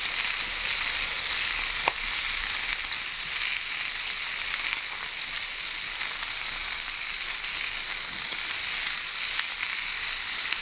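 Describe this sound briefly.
Thick bacon frying in a pan over a campfire.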